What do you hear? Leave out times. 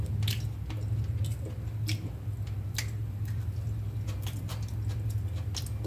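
Oil in a frying pan crackling and popping around frying eggs, with irregular sharp pops over a steady low hum.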